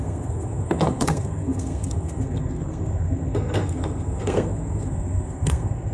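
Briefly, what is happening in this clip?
Plastic toy train track sections handled and snapped together, giving scattered light clicks and taps.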